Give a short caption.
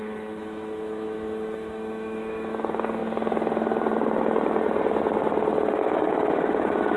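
Ultralight Mosquito helicopter with a Rotax 503 DCDI two-stroke twin engine flying at a distance: a steady engine drone with rotor noise.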